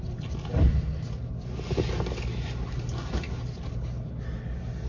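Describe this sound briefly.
Sound of the Haruka limited express train heard from inside: a steady low rumble with a few knocks and rattles.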